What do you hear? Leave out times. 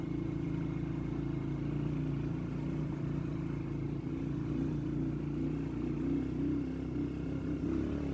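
Small motorcycle engine running steadily while riding a rough gravel road.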